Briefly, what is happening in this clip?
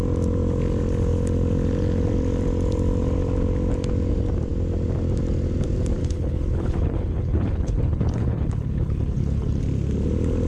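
Motorcycle engine running while riding, its pitch rising and falling several times with the throttle.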